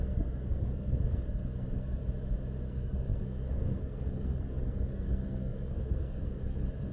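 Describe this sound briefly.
A 2015 Can-Am Spyder RT three-wheeled motorcycle's three-cylinder engine runs with a steady low hum at cruising speed. Wind noise on the helmet-mounted microphone sits over it throughout.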